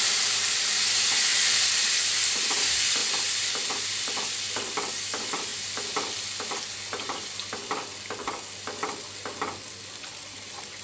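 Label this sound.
sizzling and stirring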